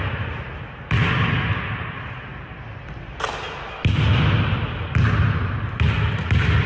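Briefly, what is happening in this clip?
A basketball bouncing on a hardwood gym floor, a few bounces at a time with pauses between, each bounce echoing in the large hall.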